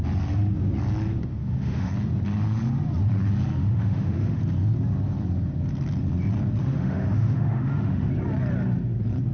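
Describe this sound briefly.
Several stock-car engines running loudly around a dirt track, a continuous low drone with rising and falling revs, over voices from the crowd close by.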